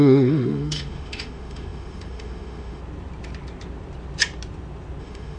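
A brief wordless vocal hum, rising then wavering in pitch, at the start. It is followed by scattered small clicks and taps of an EZK halogen flood bulb being pushed into a Bell & Howell Super 8 projector's lamp holder, with one sharper click about four seconds in.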